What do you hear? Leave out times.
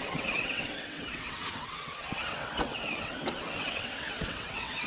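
Electric motors and gearboxes of two RC rock crawlers whining, the pitch rising and falling with the throttle as they climb over rock, with scattered clicks and knocks from tyres and chassis striking stone.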